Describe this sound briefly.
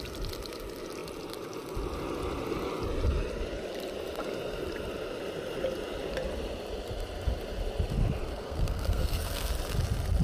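Gas camp stove cooking outdoors, a steady hiss with wind gusting on the microphone.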